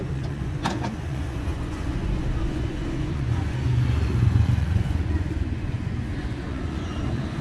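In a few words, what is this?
traffic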